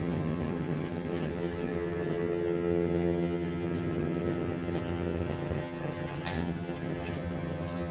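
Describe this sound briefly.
Car engine heard from inside the cabin, rising in pitch as the car accelerates.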